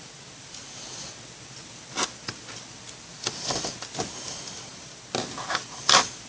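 Small craft scissors snipping and hands working soft modelling clay: scattered faint clicks and rustles, then one sharp, louder clack a little after six seconds in as the scissors are set down on the table.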